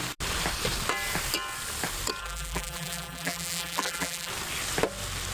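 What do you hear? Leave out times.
Pineapple, green pepper and onion sizzling in a steel wok as they are stir-fried, with a metal spatula scraping and clinking against the pan again and again.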